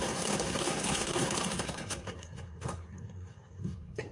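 Plaza sewing machine stitching a line through cloth with a rapid, even clatter that stops about two seconds in, followed by a few light clicks and a sharper click near the end as the cloth is handled at the presser foot. It is a test seam on a machine that is skipping stitches, which the owner traces to the needle bar having slipped up so the needle does not go deep enough.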